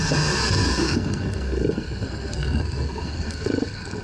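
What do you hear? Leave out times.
Underwater sound of a diver's breathing.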